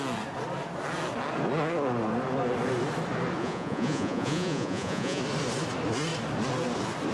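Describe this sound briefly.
Several two-stroke motocross bikes racing, their engines revving up and down, many pitches overlapping as the riders work the throttle through jumps and turns.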